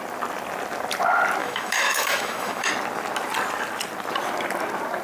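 Light clicks and clinks of chopsticks and tableware against plates and bowls during a meal, a quick cluster of several about one and a half seconds in and a few scattered others.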